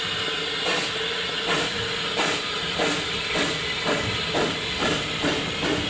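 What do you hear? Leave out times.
Narrow-gauge Baldwin-type 2-4-2T steam locomotive Southern 762 'Lyn' pulling away with a train. Steam hisses steadily.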